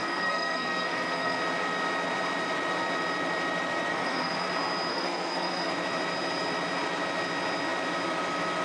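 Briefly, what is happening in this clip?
Helicopter engine and rotor running steadily, heard from inside the cabin, with several steady high whines over the noise.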